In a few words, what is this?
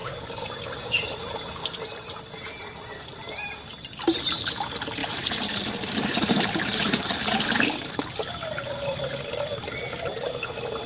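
water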